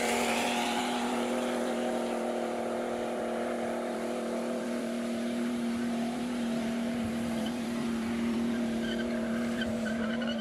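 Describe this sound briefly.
Modified car's engine revved up and down several times.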